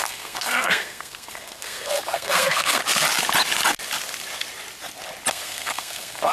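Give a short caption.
Folding hand saw cutting through a dead fallen tree trunk: rasping back-and-forth strokes of the blade in the wood, uneven in pace, with sharp clicks and snaps.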